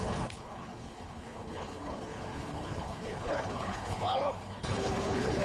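Outdoor ambience: a steady low hum with a few short voices calling out across the field, loudest near the middle.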